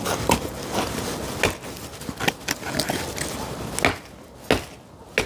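Chopping on a wooden stump: a series of sharp, separate knocks on wood, a little under one a second.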